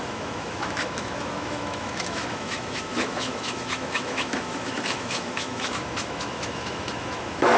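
Kitchen handling sounds: scattered light clicks, taps and rubbing of hands and utensils over a faint steady hum, with one louder, brief burst of sound about seven and a half seconds in.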